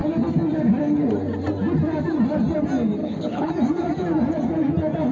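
Many voices talking at once: the steady chatter of a gathered crowd.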